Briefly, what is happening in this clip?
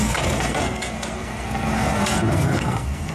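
Amrep automated side-loader garbage truck working a curbside pickup: the engine revs up to power the hydraulic arm in long spells, with sharp air-brake hisses and squeals as the truck stops and pulls away.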